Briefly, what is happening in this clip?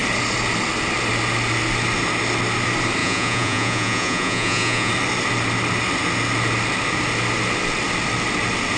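Paint spray gun spraying: a steady rush of compressed air that does not break off, with a steady low hum underneath.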